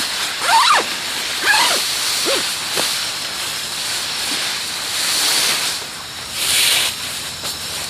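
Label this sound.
zipper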